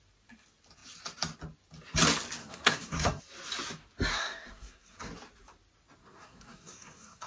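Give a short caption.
Scissors cutting and scraping along the packing tape of a cardboard box.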